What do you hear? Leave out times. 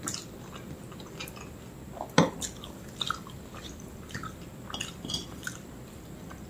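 Close-miked chewing of food, with irregular short clicks and wet mouth sounds between quiet stretches.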